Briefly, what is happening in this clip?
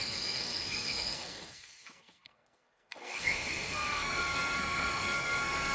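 Small high-speed power tool spinning a bit against a brass shotgun shell head, with a steady high whine over a grinding hiss.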